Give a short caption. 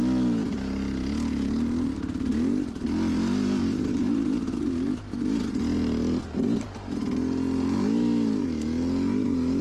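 Two-stroke dirt bike engine revving up and down over and over as the rider works the throttle over rough trail.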